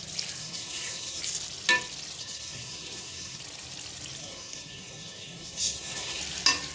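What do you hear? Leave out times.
Onion-tomato masala sizzling in oil in an aluminium karahi while a wooden spoon stirs and scrapes through it. Two sharp knocks.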